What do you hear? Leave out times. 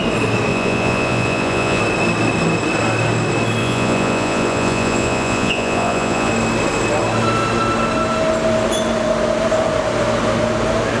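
R160 subway train entering an underground station and braking to a stop, with steady wheel-and-rail rumble.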